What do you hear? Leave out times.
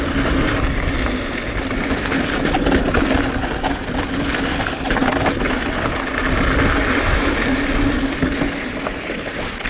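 Mountain bike ridden down a rocky trail, heard from a camera on the bike or rider: wind buffets the microphone while the tyres and frame rattle and clatter over rock.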